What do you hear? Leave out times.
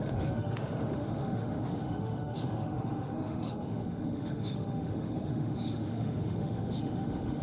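A steady low rumble with a faint hum.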